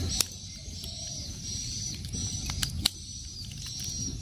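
Scattered sharp clicks and small rattles of AA batteries and the plastic battery box of a toy train being handled as the batteries are fitted, a few of them louder, about half a second in and around three seconds in. A steady high-pitched outdoor chirring runs underneath.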